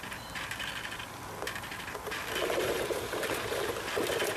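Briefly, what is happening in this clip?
A G scale model electric railcar and wagon running on garden railway track, their wheels rumbling along the rails with sharp clicks.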